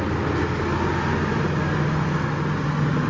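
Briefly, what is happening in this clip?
Large parade vehicles, including a heavy diesel truck, rolling past with a steady engine rumble. Horns sound over it.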